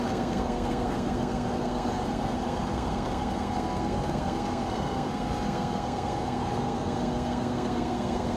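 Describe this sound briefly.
Steady engine and road drone heard from inside a moving vehicle, with a continuous whine that holds nearly the same pitch throughout.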